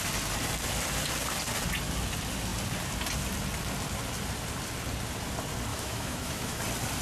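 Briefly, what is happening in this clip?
Burger patties, onions, egg and bacon sizzling on a hot flat-top steel griddle, a steady crackling hiss.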